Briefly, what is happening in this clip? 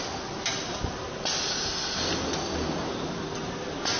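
CNC disc-type tool-changer magazine on an AC drive, running through its cycle.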